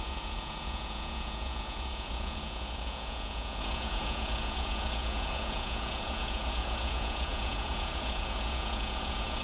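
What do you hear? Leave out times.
Variable-speed Bridgeport Series 1 knee milling machine running, its spindle turning an edge finder: a steady motor and spindle whir.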